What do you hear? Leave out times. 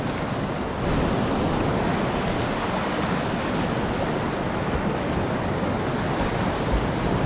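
Whitewater rapids rushing and churning around a kayak, a steady, loud rush of water, with wind buffeting the microphone.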